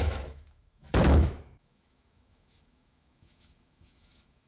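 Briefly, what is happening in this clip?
Flat bars of 1084 and 15N20 steel set down hard on a wooden workbench.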